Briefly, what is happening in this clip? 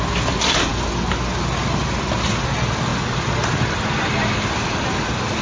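Steady background hum with faint distant voices of a crowded RV show.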